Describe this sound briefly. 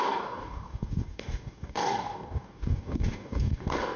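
Pickleball rally: solid paddles striking the plastic ball and the ball bouncing on a hard gym floor.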